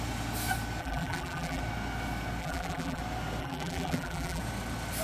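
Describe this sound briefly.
Diesel engines of ready-mix concrete mixer trucks and a concrete pump truck running steadily, a deep rumble.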